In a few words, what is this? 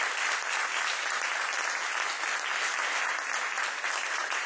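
audience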